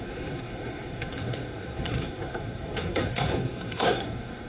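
Casement window crank operator being wound by hand, its gears running softly, followed by a few clicks and knocks near the end, the sharpest a single click about four seconds in as the crank handle is folded down.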